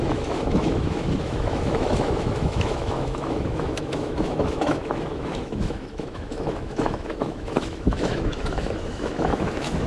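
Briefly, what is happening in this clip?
Fat bike riding over rocky, leaf-covered single track.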